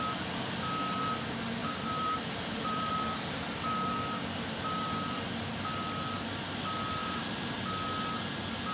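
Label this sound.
reversing alarm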